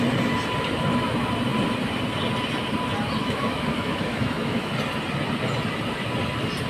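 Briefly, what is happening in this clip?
Indian Railways WAP-7 electric locomotive hauling a passenger express past.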